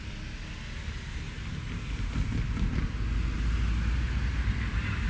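Low, uneven rumble that grows louder about two seconds in, over a faint hiss.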